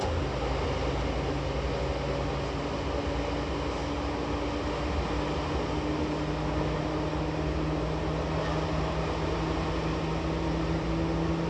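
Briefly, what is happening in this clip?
Seibu 2000 series electric train heard from inside the car above the line breaker, accelerating.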